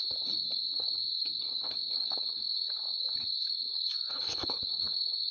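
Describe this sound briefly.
A steady high-pitched trill of insects.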